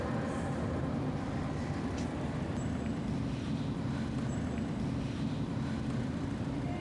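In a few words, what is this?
rumble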